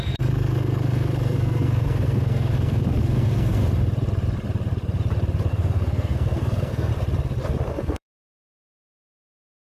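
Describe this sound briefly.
A motorbike riding along a road, its engine and road noise under heavy wind buffeting on the microphone.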